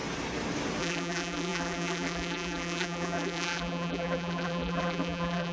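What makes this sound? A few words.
fire hose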